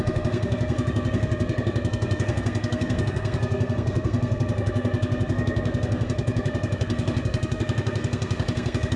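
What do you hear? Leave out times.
Engine of an outrigger bangka running steadily under way, a fast even beat that holds the same speed throughout.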